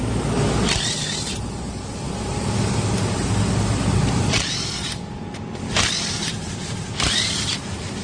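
Handheld electric driver with a socket spinning bolts out of a scooter's rear gear-case cover, in about four short bursts, each rising and falling in pitch.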